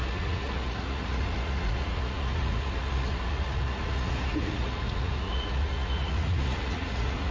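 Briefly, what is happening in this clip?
Steady low background rumble of a railway station construction site, with a couple of faint knocks and some faint steady tones later on.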